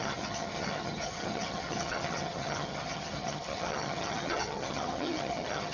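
Cast iron grain grinder in a historic grist mill running, driven by belts over wooden pulleys: a steady mechanical hum with a dense, continuous rattle of small ticks.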